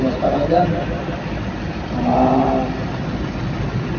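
Low, steady traffic and engine rumble heard from inside a car in slow city traffic, with a person's voice in the first second and a short held tone a little past halfway.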